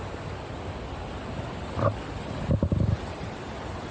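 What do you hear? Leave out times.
Steady outdoor background hiss.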